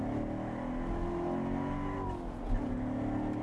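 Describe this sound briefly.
2014 Chevrolet Corvette Stingray's 6.2-litre LT1 V8 at full throttle, revs climbing and dropping back at upshifts through its 7-speed manual gearbox.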